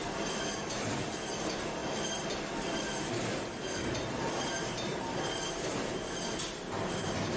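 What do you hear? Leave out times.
Poultry processing line machinery running: a steady, loud mechanical din from stainless conveyors and overhead shackle lines, with constant small clicks and knocks.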